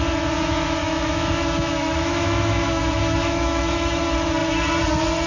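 DJI Mini 2 drone hovering close by, its four small propellers giving a steady high-pitched buzz, with a small shift in pitch partway through as it holds position.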